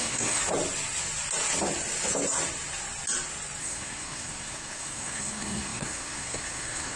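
A slotted metal spatula scraping and clinking against a metal kadhai as rice, potatoes and peas are stir-fried in spice masala, over a steady sizzle. The stirring strokes stop about three seconds in, leaving the sizzle with one more clink later on.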